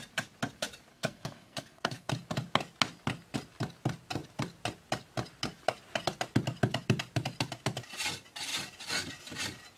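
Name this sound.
hand tool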